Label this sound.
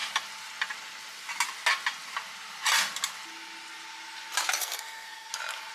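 frying food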